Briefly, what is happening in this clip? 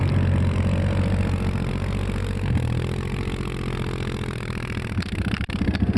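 ATV engine running as the quad rides over snow, its pitch rising and falling with the throttle.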